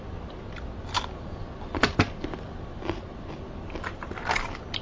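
Close-up crunchy biting and chewing of fresh cucumber, a run of scattered crisp crunches and clicks, loudest about two seconds in.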